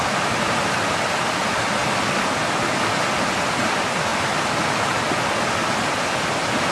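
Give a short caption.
Shallow stream running over rocks: a steady, even rush of water.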